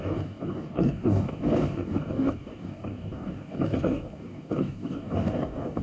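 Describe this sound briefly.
A sailing dinghy's hull driving through choppy water at speed: water rushes and sprays along the hull, and waves slap the bow in frequent irregular splashes, with wind noise on the microphone.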